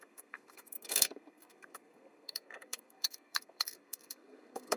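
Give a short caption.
Small metal hardware and tools clinking and knocking against the moped frame and engine by hand, in scattered sharp clicks with a few louder knocks, as a Puch Maxi E50 engine is being fitted into its frame.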